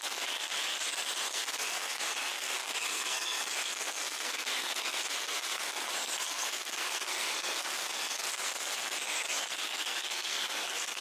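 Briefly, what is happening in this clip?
Steady rain falling in a forest, a dense even patter of drops on leaves.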